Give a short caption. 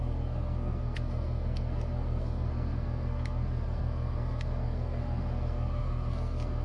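Bryant outdoor unit running with a steady machine hum, its compressor and fan restarted on a fresh run capacitor.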